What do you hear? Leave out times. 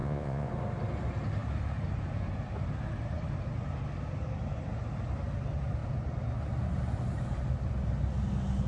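Tractor-trailer trucks and other road traffic passing.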